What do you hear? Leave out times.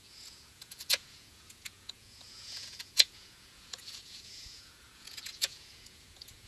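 Swiza pocket knife whittling dry maple.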